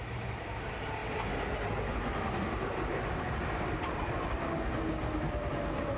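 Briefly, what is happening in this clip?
Hamburg U-Bahn DT2 electric train rolling into the station: the rumble of wheels on rail builds to a loud pass, with the traction motors' whine falling in pitch as the train slows.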